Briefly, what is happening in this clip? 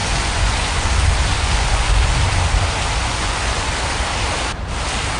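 Steady rain falling on leaves and other surfaces, an even hiss of drops.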